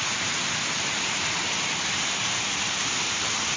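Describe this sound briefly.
Steady rushing of a fast-flowing, swollen river in flood: muddy floodwater churning past a bridge, an unbroken loud wash of noise.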